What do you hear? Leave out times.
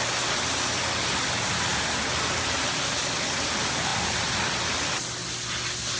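Water spraying onto a car body panel.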